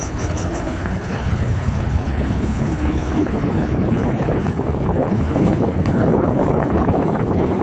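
Road and engine noise heard inside a moving car: a steady low rumble with tyre hiss, slowly growing a little louder.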